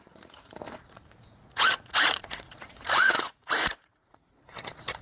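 Cordless impact wrench firing in four short bursts, each with a rising-and-falling whine, as it spins the 18 mm nut off the top of a removed front strut's shaft.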